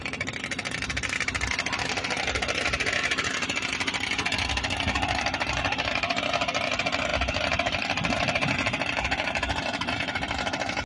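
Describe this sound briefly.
Boat engine running steadily while under way at sea, mixed with wind and water noise.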